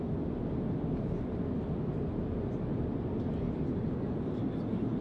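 Steady jet airliner cabin noise in flight: the deep, even drone of engines and rushing air heard from inside the passenger cabin.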